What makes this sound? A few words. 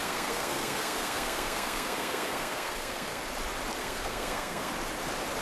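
noise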